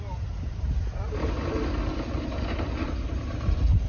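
Low, uneven rumble of wind buffeting the microphone, with a heavier gust or knock just before the end. Indistinct voices are heard in the middle.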